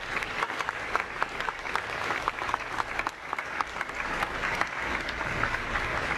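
Audience applauding, many hands clapping at once in a steady, dense patter.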